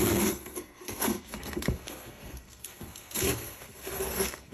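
Packing tape being ripped off a cardboard shipping box, a rasping pull at the start, then cardboard flaps scraping and a few light knocks against the box.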